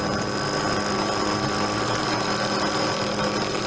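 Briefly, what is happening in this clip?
Helicopter running steadily, heard from on board: a constant mechanical drone with several unchanging high whining tones.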